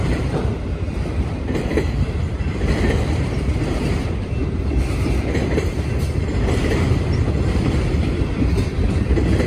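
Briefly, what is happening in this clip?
Freight train of autorack cars and covered hoppers passing.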